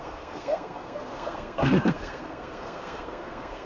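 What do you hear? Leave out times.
Steady rushing noise of fast-flowing floodwater.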